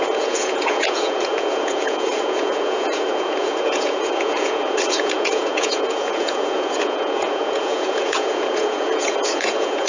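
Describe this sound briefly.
Playing cards being handled: scattered soft clicks, snaps and rustles as UNO cards are sorted in the hand and laid down on the piles.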